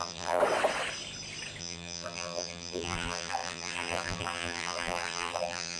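African elephant drinking: water sloshing as the trunk draws from the pool, then splashing and dribbling in many short drips from about three seconds in as the trunk is lifted to the mouth and water runs from it.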